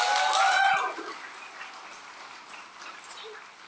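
Audience applauding and cheering, loudest in the first second, then dying away over the next couple of seconds.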